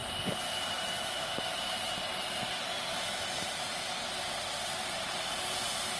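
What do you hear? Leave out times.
WAP-7 electric locomotive approaching with a train, giving a steady hiss and hum.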